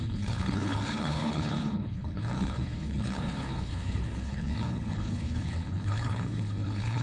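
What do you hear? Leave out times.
Demolition derby Toyota Camry's engine revving up and down as the car is driven around the arena, heard from inside the stripped cab.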